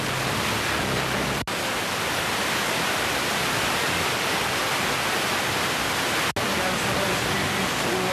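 FM radio static: loud, even hiss from a phone's FM receiver tuned between stations. It cuts out for an instant twice as the tuner steps to the next frequency, and faint traces of a weak station show through the hiss near the end.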